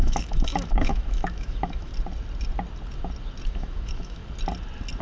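Footsteps on pavement, about two a second, with wind rumbling on the microphone. The rumble is heaviest in the first second and eases after that.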